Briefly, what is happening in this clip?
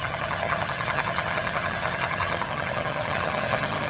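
Case 4-390 four-cylinder diesel engine of a Case 480E backhoe idling steadily.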